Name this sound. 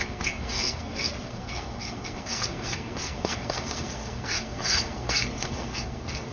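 cloth rubbing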